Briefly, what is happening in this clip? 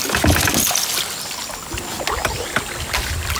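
Knocks and clicks against the hull of a small Porta-Bote folding boat moving on the water, over a low uneven rumble.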